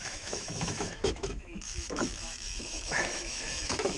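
Scuffing and handling noise with a few sharp knocks, from a fishing line being hauled in hand over hand with gloved hands over the side of a small boat, a big skate on the other end.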